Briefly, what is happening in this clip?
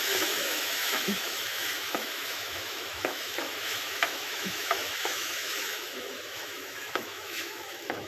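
Freshly added chopped tomatoes and onions sizzling in hot oil in a frying pan, with a steady hiss.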